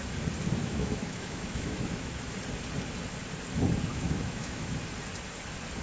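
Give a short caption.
Thunder rumbling in long low rolls over a steady hiss of rain.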